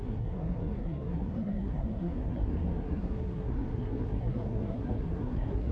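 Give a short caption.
Audi RS7's 4.0-litre twin-turbo V8 pulling at full throttle above 220 km/h, heard from inside the car as a loud, steady, dense rush of engine, wind and road noise.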